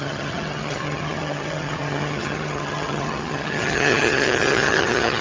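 Street ambience with motor traffic: a car passes, loudest about three and a half to five seconds in.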